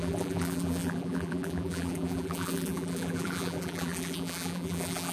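Foil blister strips being slid out of a cardboard medicine box by hand, with irregular crinkling and rustling of foil and card. A steady low hum runs underneath.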